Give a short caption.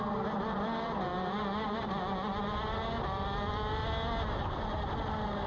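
Two-stroke shifter kart engine (Vortex ROK SV, 125cc) running hard on track.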